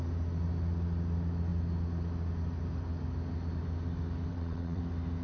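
Steady low drone inside an airliner cabin in flight: engine and airflow noise with a deep, even hum.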